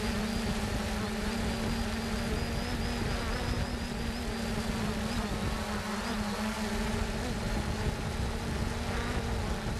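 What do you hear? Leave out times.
3DR Solo quadcopter's motors and propellers humming steadily, picked up by the camera mounted on the drone itself.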